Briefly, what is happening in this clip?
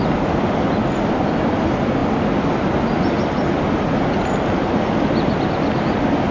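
A steady rushing noise with no change in level, and faint, short, high bird chirps and quick trills over it several times.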